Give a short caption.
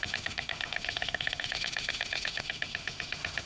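Stork clattering its bill.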